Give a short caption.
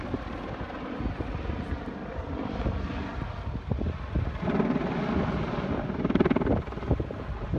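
Boeing AH-64 Apache attack helicopter in flight.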